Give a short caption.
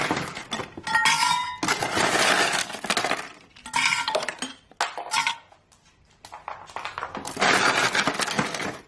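Ice cubes rattling and clinking as they are scooped from a freezer ice bin and dropped into a stainless-steel water bottle.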